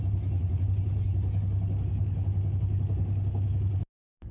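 Passenger train running at speed, heard from inside the coach: a steady loud low rumble. The sound drops out for a moment about four seconds in, then carries on a little quieter.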